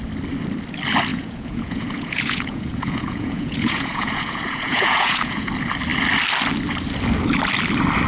microphones on the ground of lakeshore: small omni and geophone with spike...